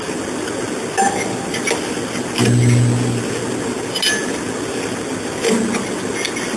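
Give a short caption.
An acoustic guitar string being loosened with a crank string winder on the tuning peg.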